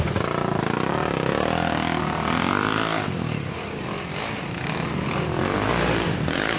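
Big-bore racing quad (ATV) engines revving hard on the throttle as the quads climb a dirt trail and pass close by one after another. The pitch rises and falls as each rider works the throttle.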